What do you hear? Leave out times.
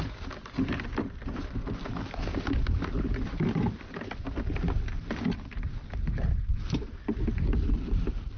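Irregular clattering and scraping of live blue crabs and a dip net in a plastic cooler, claws and shells knocking on the plastic, over a low rumble.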